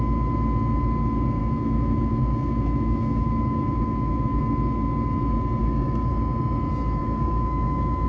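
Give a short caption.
Jet airliner's engines heard inside the passenger cabin while climbing after takeoff: a steady, unbroken drone with a high, even whine above it.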